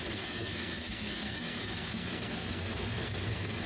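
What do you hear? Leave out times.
Saxon IV K narrow-gauge steam locomotive running under steam: a steady low rumble of wheels and running gear with steam hissing and occasional sharp clicks from the rails.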